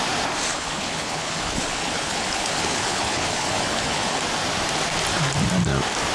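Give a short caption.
Steady, even hiss of outdoor woodland ambience on the field microphone.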